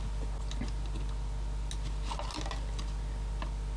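Light plastic-and-metal clicks and taps as a screwdriver tip is worked against a small Sony CD player's laser mechanism, where its rubber suspension mounts are being tested for softness. A few isolated clicks, with a quick cluster of taps about two and a half seconds in, over a steady low hum.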